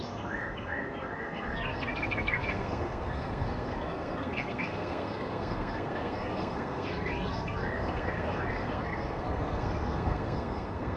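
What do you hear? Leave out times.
Outdoor ambience of small birds chirping in short repeated calls over a steady background hiss.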